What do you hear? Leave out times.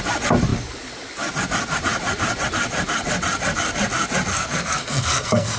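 Hand saw cutting wood in quick, even strokes, in long runs broken by short pauses, with a few sharp knocks between the runs.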